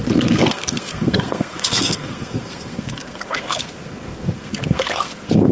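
Shallow seawater sloshing and splashing in irregular bursts as a metal hook probes and stirs the muddy bottom of a tide pool; the splashing gets louder near the end.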